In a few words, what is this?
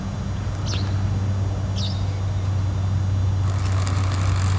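RC helicopter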